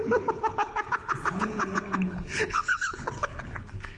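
A person laughing in quick, rapid bursts for about three seconds, then a few softer bursts as it trails off near the end.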